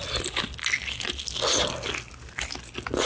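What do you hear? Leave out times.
Close-up mouth sounds of someone chewing and biting scallop meat, a Yesso scallop: a steady run of short, irregular wet clicks.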